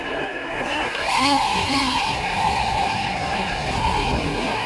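Small FPV quadcopter's electric motors whining, the pitch rising and falling with the throttle as it lifts off and flies low, over heavy propeller wash and wind noise. A short high beep right at the start.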